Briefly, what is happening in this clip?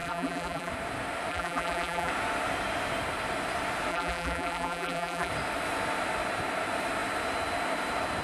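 WAM-4 25 kV AC electric locomotive standing after start-up, its machinery running with a steady hum and several held whining tones.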